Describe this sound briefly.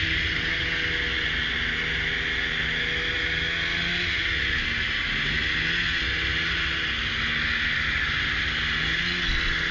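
Snowmobile engine running under changing throttle.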